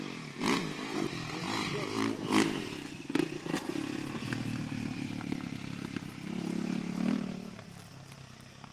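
Dirt bike engine heard from a distance, revving up and down as the rider works down a steep dirt track, with a few sharp knocks, and fading near the end.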